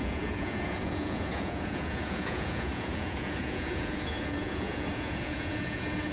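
Freight train tank cars rolling past at close range: a steady rumble of steel wheels on the rails, with a few clacks from the wheels.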